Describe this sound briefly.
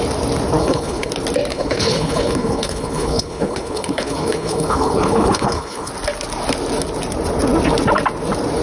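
A small flock of backyard chickens clucking softly as they feed on scattered treats.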